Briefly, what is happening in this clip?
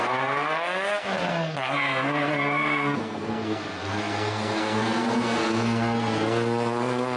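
Rally cars driven hard one after another around a tight tarmac course: engines revving up and down as they accelerate and brake, with tyres squealing through the turns. The sound changes abruptly several times as one car gives way to the next.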